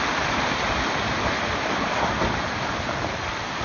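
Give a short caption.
Rockfall.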